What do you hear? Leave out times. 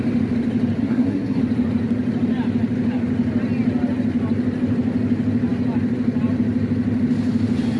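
Heavy truck engine idling steadily, with voices in the background.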